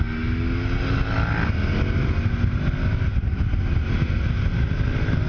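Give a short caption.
KTM adventure motorcycle's V-twin engine running under steady wind rumble on the bike-mounted camera's microphone while riding.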